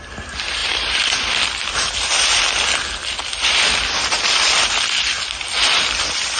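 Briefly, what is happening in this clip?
Footsteps on dry bamboo leaf litter.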